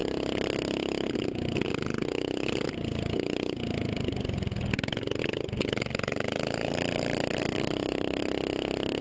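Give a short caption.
Small off-road motorbike engine racing round a dirt track, heard close up from the rider's helmet: the engine note rises and falls again and again as the throttle opens and closes.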